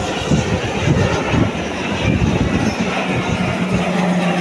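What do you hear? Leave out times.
Propeller engines of Grob G 120TP turboprop trainers droning as several aircraft pass overhead in formation, the sound swelling and sliding in pitch as they go by.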